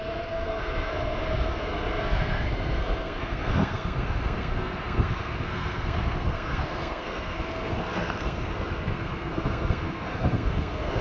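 Wind rushing and buffeting over the microphone of a camera on a moving bicycle, a steady roar with irregular gusts throughout.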